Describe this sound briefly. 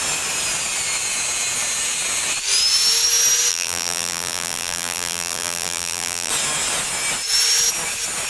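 Handheld electric angle grinder grinding metal on a motorcycle's front fork. Its high whine dips in pitch and recovers several times as the disc is pressed into the work and eased off.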